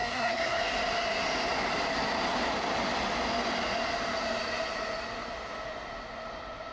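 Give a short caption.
JR East E217 series electric train passing through the station at speed without stopping.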